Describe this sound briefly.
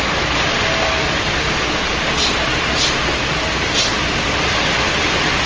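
Heavy rain falling steadily, a continuous hiss.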